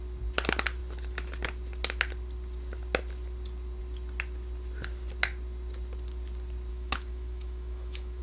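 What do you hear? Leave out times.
Scattered light clicks and taps.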